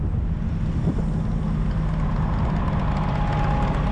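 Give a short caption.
Steady low rumble of a car driving at highway speed: tyre and road noise with the running engine.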